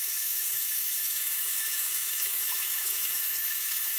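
Bathroom sink tap running steadily into the basin, with a safety razor held under the stream to rinse it.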